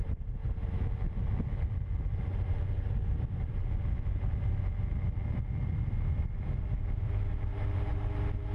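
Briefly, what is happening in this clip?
Suzuki 750 Katana's inline-four engine running at road speed under heavy wind noise on the microphone.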